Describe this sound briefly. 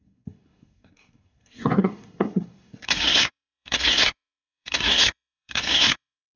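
Mini dachshund eating raw vegetables off a plate.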